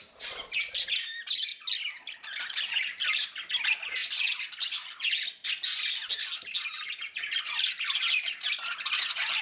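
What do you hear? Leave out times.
A flock of pet budgerigars chattering together, a continuous mix of high chirps, warbles and squawks. It opens with a fast, even run of clicking calls, thins out briefly.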